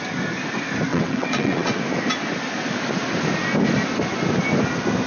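Storm wind buffeting the microphone on an open sailboat cockpit, with the rush of rough seas against the hull. The gusts swell, the strongest about three and a half seconds in.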